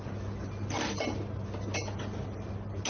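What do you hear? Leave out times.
A whisk stirring milk with flour and starch in an enamelled cast-iron pot, knocking against the pot a few times.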